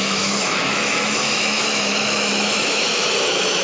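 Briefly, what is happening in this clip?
International Harvester 1066 super stock pulling tractor's turbocharged diesel running flat out under load while dragging the pulling sled, with a high whine over the engine note.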